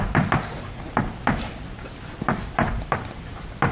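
Chalk writing on a blackboard: about nine sharp, irregularly spaced taps as the chalk strikes the board stroke by stroke.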